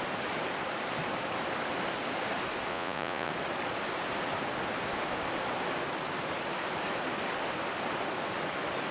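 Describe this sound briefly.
Rapids of a fast, rocky river, whitewater rushing over boulders in a steady, even hiss and rush.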